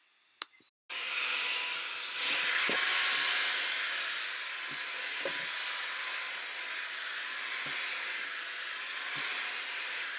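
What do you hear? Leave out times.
Handheld hair dryer blowing on long natural hair, a loud steady rushing hiss with a faint motor whine.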